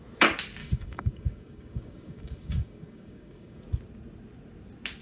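A cat pouncing on and batting a toy across a tile floor: scattered soft thumps and scuffs of paws and body, with one louder, sharp rustle about half a second in.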